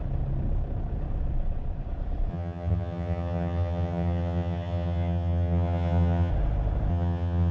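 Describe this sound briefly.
Vehicle traffic with steady engine and road rumble.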